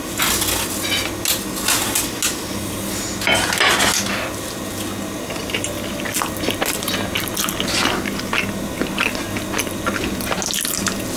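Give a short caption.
Kitchen knife sawing through the crisp baked crust of a banana pie on parchment paper.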